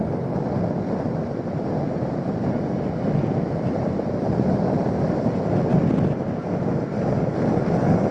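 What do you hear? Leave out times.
Steady wind rushing over the microphone with road and engine noise underneath, from a Suzuki Burgman 650 maxi-scooter on the move.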